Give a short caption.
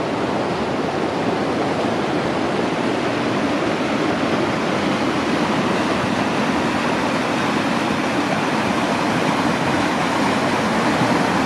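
Steady, unbroken rushing of running water, even in level throughout.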